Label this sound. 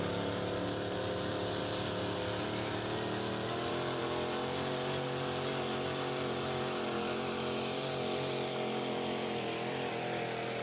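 diesel truck engine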